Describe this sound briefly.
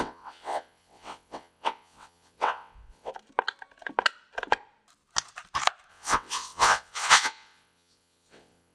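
Small tacks being pried out of an old wooden sweeper nozzle with end-cutting nippers: an irregular run of scrapes and sharp metal clicks, with small nails clinking as they drop onto a metal bench top.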